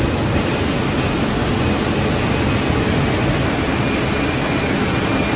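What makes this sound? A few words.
aircraft cockpit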